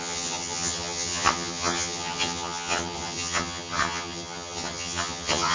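Tomato-based gravy sizzling in a hot metal frying pan while a steel ladle stirs it, with irregular scrapes and clicks of the ladle against the pan.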